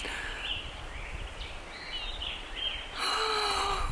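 A woman crying: about two and a half seconds in, a loud, shaky sobbing breath with a faint voiced tone, lasting about a second. Before it, only low steady outdoor background noise with a few faint chirps.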